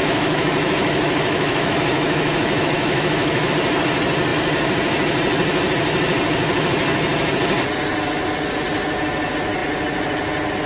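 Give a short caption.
Wood-Mizer portable sawmill's engine running steadily, with a few faint knocks from boards being handled.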